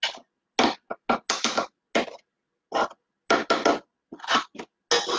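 A dozen or so short, irregular scrapes and knocks of a mixing bowl and utensils being handled at a stand mixer, with a longer scrape near the end.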